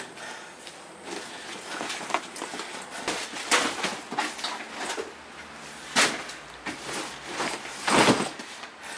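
Handling and rummaging sounds as a plastic crate and suitcases are moved: rustling, with several sharp knocks and clatters, the loudest about three and a half, six and eight seconds in.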